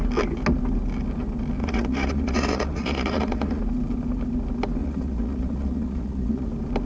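Cessna 172SP's four-cylinder Lycoming IO-360 engine running at low taxi power, a steady drone heard inside the cabin. A sharp click about half a second in and a few fainter clicks later.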